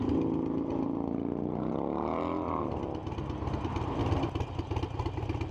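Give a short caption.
Harley-Davidson Iron 883's air-cooled 883 cc V-twin, heard from the rider's seat. The engine note rises in pitch several times as the bike pulls away and shifts up through the gears.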